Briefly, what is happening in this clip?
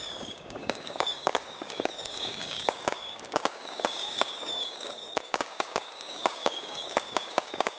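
Fireworks going off in a rapid, dense run of bangs and crackles.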